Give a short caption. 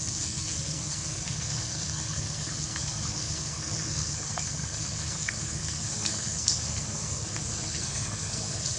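Steady trickle of water running and dripping off the edge of a tarpaulin.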